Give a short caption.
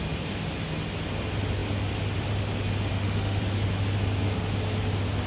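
Steady airport terminal background noise: a low hum under an even hiss, with a thin high-pitched whine above it.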